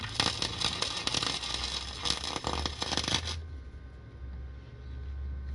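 Titanium Flux 125 flux-core welder's arc crackling during an overhead weld on a car's exhaust. It runs for about three and a half seconds, then stops abruptly as the trigger is released.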